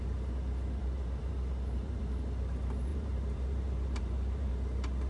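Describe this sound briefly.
A Cessna 172 Skyhawk's piston engine and propeller heard from inside the cabin while taxiing: a steady low drone.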